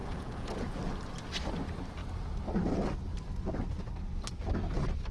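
Strong wind rumbling against the microphone and vehicle, with raindrops ticking sharply on the car.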